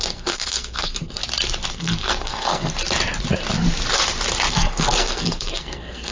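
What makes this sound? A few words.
foil wrapper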